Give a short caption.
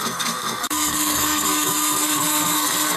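Stepper motors of a homemade CNC laser engraver driving the laser head back and forth in rapid raster passes: a whining hum with a regular pulsing rhythm.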